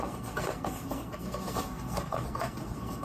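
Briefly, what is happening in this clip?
Cardboard phone-case box being worked open by hand: irregular scrapes, taps and rustles of the box.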